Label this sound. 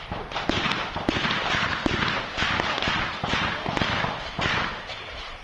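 shotgun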